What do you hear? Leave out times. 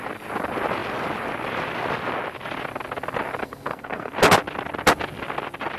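Wind buffeting the microphone of a camera riding on a moving dirt bike.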